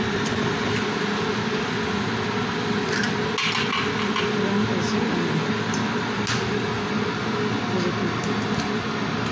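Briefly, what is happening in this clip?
Hen's eggs being cracked on the rim of a white bowl, with shells tapping and clinking against the bowl.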